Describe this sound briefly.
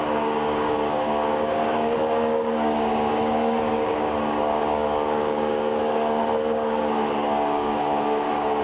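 A 50-horsepower outboard with a jet drive pushing an inflatable boat upriver, running steadily at high revs.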